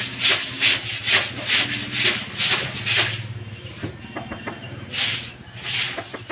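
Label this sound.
broom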